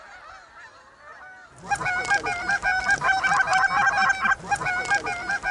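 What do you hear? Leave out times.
Canada geese honking: a few faint scattered calls.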